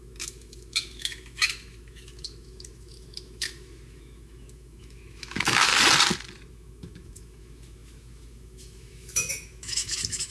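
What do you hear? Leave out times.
An egg cracked sharply on the rim of a stainless steel bowl.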